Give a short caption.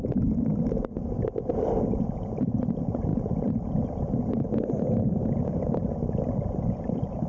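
Muffled underwater sound of moving river water heard through a camera held under the surface in a dredge hole: a rough, low rumble with scattered clicks and knocks.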